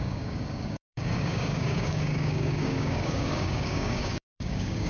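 Street traffic, engines running steadily in a low hum, broken twice by a brief drop to silence, about a second in and near the end.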